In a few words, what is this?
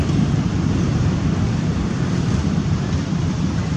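ambient noise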